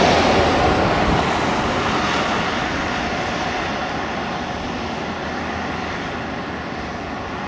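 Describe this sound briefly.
Distant twin-turboprop drone of a Piper PA-31T Cheyenne II (Pratt & Whitney PT6A engines) on approach, heard as a broad rushing sound mixed with wind.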